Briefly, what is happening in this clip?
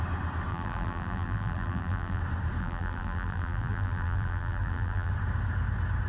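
Engine of a vintage bus running under way, heard from on board.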